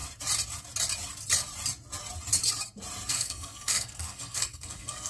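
Wire whisk stirring milk in a stainless steel saucepan, its wires scraping against the pan in a steady rhythm of about two strokes a second.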